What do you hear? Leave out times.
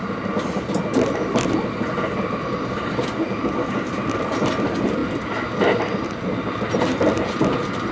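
Thunderbird limited-express train running at high speed, heard from inside the passenger cabin: a steady rumble and rushing noise with occasional sharp knocks from the wheels and track.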